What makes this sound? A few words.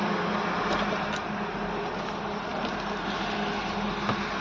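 truck engine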